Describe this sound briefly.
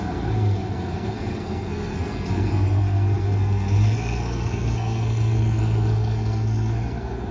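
Pickup truck engine running at a steady idle, a low hum that holds almost unchanged.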